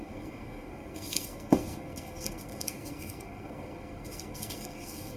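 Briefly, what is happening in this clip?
Foil tea sachets crinkling as a hand handles them and sets them down on a tabletop.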